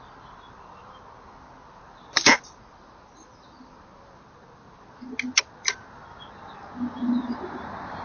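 A single air rifle shot, a short sharp crack firing a lead-free pellet, then about three seconds later three quick sharp clicks as the rifle's action is worked for the next shot.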